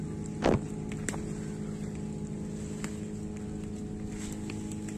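A steady low mechanical hum, like a motor running at a distance, with one short crackle under a second in and a few light sharp clicks.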